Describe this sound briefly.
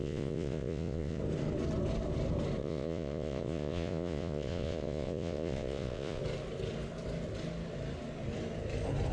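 Car driving on the road: steady engine hum and tyre and road noise.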